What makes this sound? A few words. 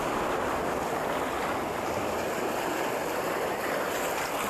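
ocean waves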